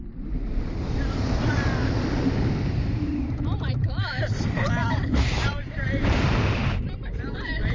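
Wind rushing over the microphone of a camera mounted on a Slingshot reverse-bungee ride capsule as it is launched into the air, starting suddenly just after the start. The riders' voices yell and laugh over it, loudest between about three and a half and six and a half seconds in.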